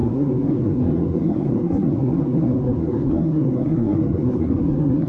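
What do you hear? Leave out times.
Cabin noise of a Boeing 737-800 in flight, heard from a window seat over the wing: a loud, steady drone of airflow and its CFM56-7B jet engines.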